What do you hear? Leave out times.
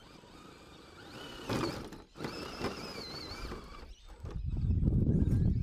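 Vaterra Ascender RC rock crawler's 35-turn brushed motor and drivetrain whining in short bursts as it climbs a rock face, the pitch wavering with the throttle, among scattered clicks and knocks of tyres and chassis on rock.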